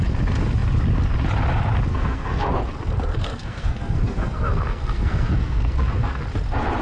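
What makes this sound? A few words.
wind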